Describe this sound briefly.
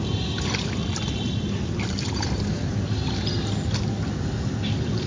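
Hands working in shallow, muddy paddy-field water, with soft sloshing and small splashes as grass and weeds are pulled out of the mud.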